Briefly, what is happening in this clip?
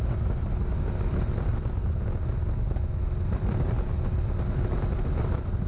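Bass boat's outboard motor running steadily at a constant pitch while under way, with heavy wind buffeting on the microphone.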